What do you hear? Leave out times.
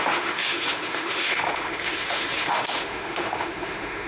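A traveler's notebook and its paper inserts being handled: scattered soft rustles, paper slides and light knocks.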